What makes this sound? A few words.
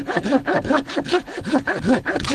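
hand saw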